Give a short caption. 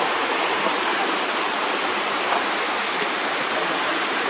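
Steady rushing of a mountain creek, an even hiss of flowing water.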